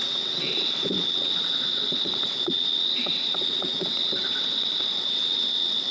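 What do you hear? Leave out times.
Steady high-pitched chorus of crickets and other night insects in woodland.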